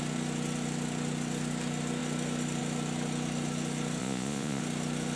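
Generator and air compressor used to charge an air cannon, running as a steady, even drone.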